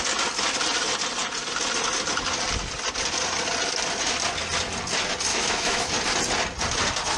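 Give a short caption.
A microwave oven dragged on a rope behind a moving van, scraping and clattering over a gravel dirt road, mixed with the van's engine and road noise.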